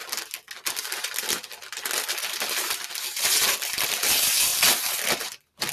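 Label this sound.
plastic wrapper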